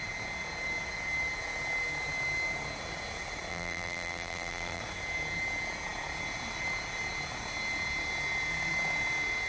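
Electric Assault 700 RC helicopter hovering at a low head speed of about 1100 RPM, with a steady rotor whir and a constant high motor whine.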